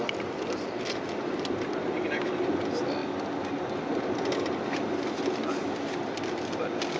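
Ride noise from inside a moving vehicle: a steady rumble with frequent small clicks and rattles.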